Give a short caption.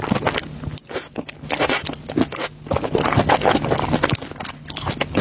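Close-miked eating: black-sauce fried noodles slurped and chewed wetly, with crunchy bites of kimchi and shrimp in a quick run of clicks and smacks.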